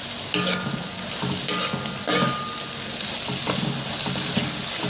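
Sliced shallots, green chillies and ginger sizzling in hot coconut oil in a kadai as they are stirred and sautéd with a spatula. The spatula knocks sharply against the pan three times in the first half, each knock ringing briefly.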